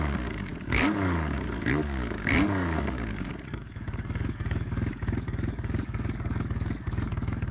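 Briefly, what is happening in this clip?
Triumph Rocket III's 2.3-litre three-cylinder engine idling through an open-pipe polished stainless Extremeblaster exhaust.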